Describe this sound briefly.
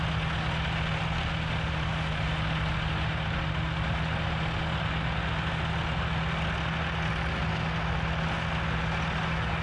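Vintage threshing machine running at a steady speed as sheaves are fed into its drum: a continuous even drone with a strong steady low hum.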